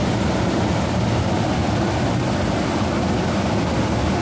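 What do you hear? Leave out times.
Mountain stream water rushing and splashing steadily over rocks.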